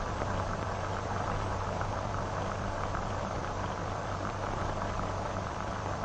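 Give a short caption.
Steady hiss and crackle of an old optical film soundtrack, with a low mains hum underneath.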